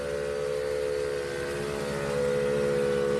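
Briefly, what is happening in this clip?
Solex 6000 moped's small two-stroke engine running on a roller test bench, its front wheel spinning the bench roller.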